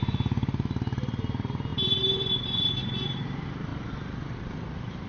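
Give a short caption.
Street traffic.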